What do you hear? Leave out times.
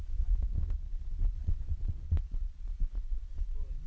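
Wind buffeting the phone's microphone: a loud, uneven low rumble that never lets up.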